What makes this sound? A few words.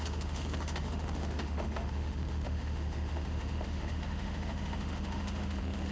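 tank engine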